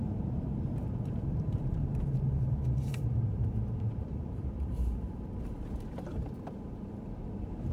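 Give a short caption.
Car engine and road noise heard from inside the cabin while driving slowly, a steady low rumble, with a few faint clicks scattered through it.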